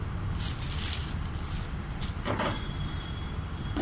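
Hands handling a laptop's plastic case: a brief rustle as they slide over it, then a soft scrape or knock, and a couple of quick light clicks near the end.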